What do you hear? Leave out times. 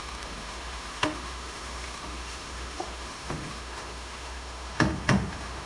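Mushrooms sizzling in a pot while a wooden spoon stirs them.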